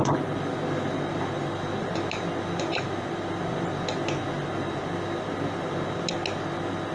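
A few computer mouse clicks over near silence, some in quick pairs, the loudest about half a second in.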